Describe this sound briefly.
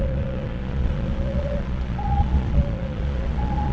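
Paragliding variometer beeping in short tones that step higher and lower in pitch, with a few tones sliding downward, over steady wind rushing on the microphone. The beep pitch follows the glider's climb and sink in the air.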